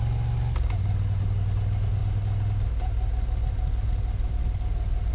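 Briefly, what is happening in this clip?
Moto Guzzi V7 Special's 850cc air-cooled transverse V-twin engine running under way.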